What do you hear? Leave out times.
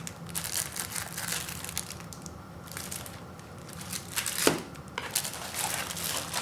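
A cardboard popcorn carton handled and opened by hand, with scattered sharp taps, tears and scrapes.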